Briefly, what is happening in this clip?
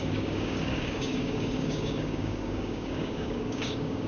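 Metal lathe running steadily with its chuck spinning a steel tube, with a few sharp clicks.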